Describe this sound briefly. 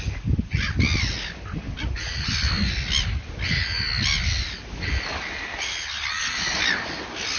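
A flock of red-billed gulls squabbling, with many harsh, overlapping calls repeated throughout.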